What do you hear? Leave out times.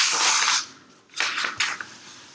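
A notebook page being turned.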